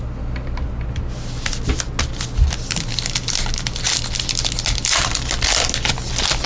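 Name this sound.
card pack wrapper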